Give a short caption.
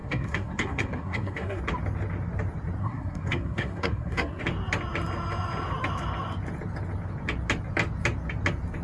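Backyard hens clucking.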